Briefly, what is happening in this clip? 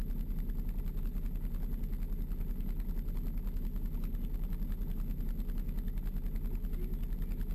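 Snowmobile engine idling steadily while the machine sits still.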